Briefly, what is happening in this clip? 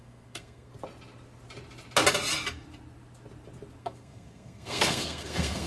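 A metal spatula clinking and scraping on a ribbed metal sheet pan as roasted squash slices are flipped.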